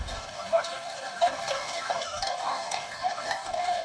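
Bells on a herd of goats clinking and ringing in a busy jumble as the goats move about, with an occasional bleat.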